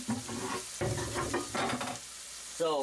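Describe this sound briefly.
Ground beef, Italian sausage and garlic sizzling in a frying pan with a steady hiss.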